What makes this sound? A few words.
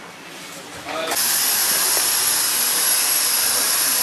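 hiss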